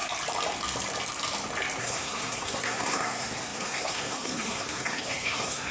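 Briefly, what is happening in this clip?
Water leaking from the ceiling falls in a thin stream into a plastic bucket on the floor: a steady splashing trickle with many small drips.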